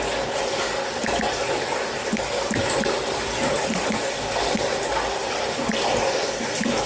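Light taps on a smartphone's on-screen keyboard while a word is typed: about ten short, sharp clicks at an uneven pace over a faint steady hum. A louder brief noise comes near the end.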